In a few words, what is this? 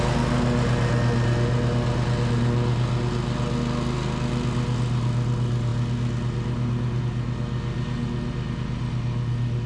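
lawn mower engine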